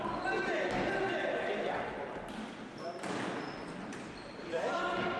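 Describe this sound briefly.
Floorball play echoing in a large sports hall: players' shouts and calls with frequent knocks and clacks of sticks, ball and feet on the wooden floor.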